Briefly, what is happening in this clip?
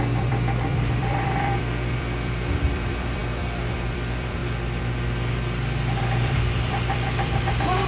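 Pen-style rotary tattoo machine running with a steady low hum as the needle works ink into skin.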